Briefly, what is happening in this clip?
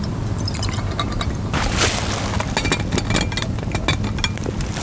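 Small campfire of dry twigs crackling, with irregular sharp pops and snaps as sticks are handled and laid on the fire. An aluminium kettle clinks lightly as it is moved and set down by the flames.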